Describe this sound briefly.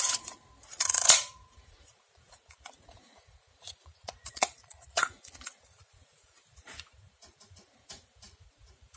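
Mechanism of a Sokol-2 rangefinder camera with Industar-70 lens being worked by hand: scattered small mechanical clicks.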